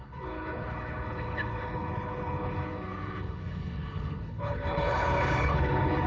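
Semi-truck air horns blowing long held blasts. The first starts about half a second in and lasts some four seconds, and a louder one begins near the five-second mark. Low engine rumble grows underneath toward the end.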